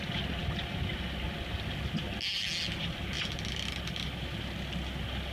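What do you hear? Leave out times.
Twin outboard motors running steadily.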